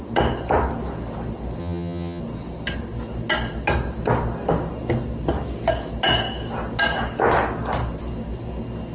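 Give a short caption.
Metal balloon whisk stirring dry flour in a glass bowl, its wires clinking and scraping against the glass in irregular strokes.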